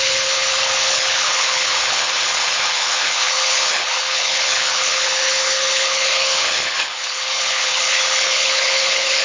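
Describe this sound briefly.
Angle grinder with a sanding pad running steadily with a constant whine while sanding the steel face of an old Japanese cleaver blade during its restoration.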